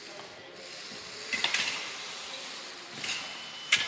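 Steel fencing foil blades clashing: a quick flurry of metallic clinks about one and a half seconds in, then two sharp ringing clinks near the end, the last the loudest.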